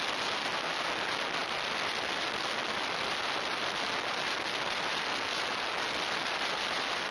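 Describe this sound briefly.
Steady rushing wind and road noise of a motorcycle ridden at highway speed, an even hiss with no engine note standing out.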